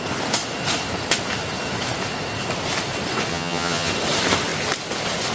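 Footsteps and the rustle of leaves and undergrowth brushing past as people push along an overgrown jungle trail, a steady rustling rush with a few sharp snaps or crunches underfoot. A thin, steady high whine runs underneath.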